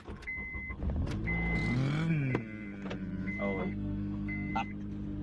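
A car engine starting: it catches about a second in, revs up briefly and settles into a steady idle. Over it a dashboard warning chime beeps about once a second, the seatbelt reminder for an unfastened belt.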